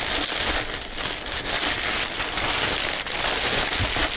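Clear plastic bag and plastic wrappers crinkling as hands rummage through them and pull packets out, irregular and growing louder near the end.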